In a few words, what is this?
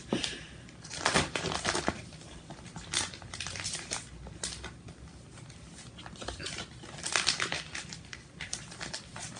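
plastic sleeve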